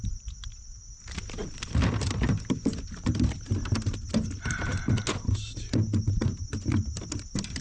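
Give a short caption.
A steady high insect drone.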